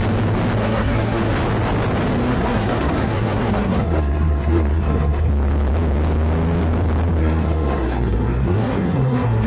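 Banger race car's engine heard from on board, running loud, with wind and road noise on the microphone. The revs drop about three and a half seconds in and climb again near the end.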